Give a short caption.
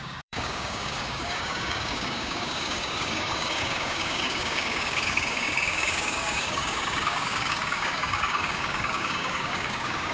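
Model train running along the layout track.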